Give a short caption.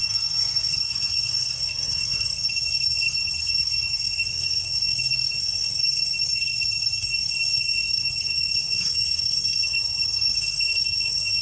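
Steady, high-pitched drone of cicadas: one unchanging tone with a fainter higher overtone, over a low rumble.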